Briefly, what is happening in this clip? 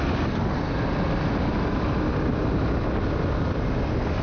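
Yamaha Tracer 700's parallel-twin engine running under way, its pitch rising and falling several times as the rider works the throttle and gears through the bends.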